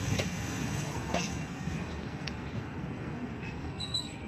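Pakistan Railways passenger coaches rolling slowly along the platform, the wheels clicking over rail joints about once a second, with a brief high wheel squeal about four seconds in. The rumble gradually fades.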